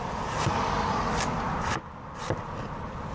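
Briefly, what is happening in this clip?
Heavy knife chopping and shaving the husk off a green coconut on a wooden board.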